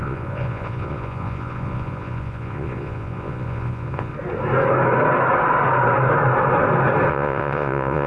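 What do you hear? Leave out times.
Theatre audience laughing, heard on an old narrow-band recording.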